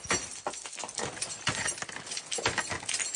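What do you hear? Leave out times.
Ice-climbing gear in use: a series of sharp strikes.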